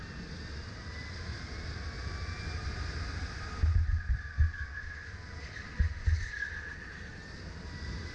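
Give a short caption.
Sodi RSX2 electric kart's motor whining, its pitch gliding up and down as the kart speeds up and slows for the corners. Several low thumps break in.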